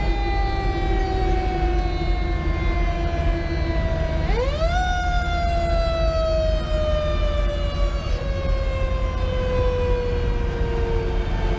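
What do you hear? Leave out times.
Federal Q2B mechanical siren on a fire engine, heard from inside the cab.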